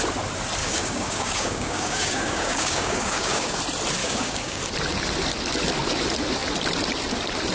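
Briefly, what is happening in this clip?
Floodwater washing and splashing across a road, with wind buffeting the microphone.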